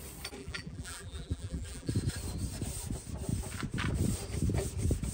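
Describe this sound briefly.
Cloth and gloved hands rubbing and wiping over a bare-metal BMW E30 Touring tailgate, a rough rubbing noise with scattered clicks.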